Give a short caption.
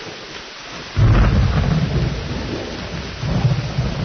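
Thunderstorm: steady rain hiss with rolling thunder rumbles.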